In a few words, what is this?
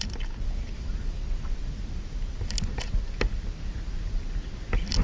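slime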